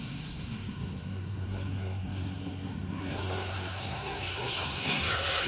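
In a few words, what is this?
RC car engine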